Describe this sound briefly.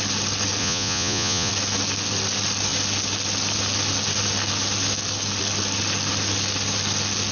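Steak frying in butter with garlic cloves in a cast-iron skillet, a steady sizzle while it is basted with a spoon.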